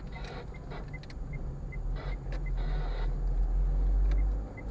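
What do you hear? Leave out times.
Car cabin noise while driving: a steady low engine and tyre rumble.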